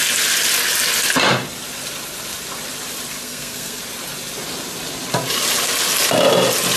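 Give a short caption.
Chicken, onions and spices sizzling in a non-stick pot, stirred now and then, with the spoon knocking and scraping against the pot several times.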